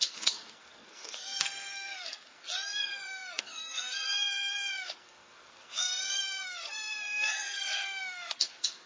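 Kittens meowing: five high-pitched mews in a row, each about a second long and falling slightly at the end, with a few sharp clicks near the start and again near the end.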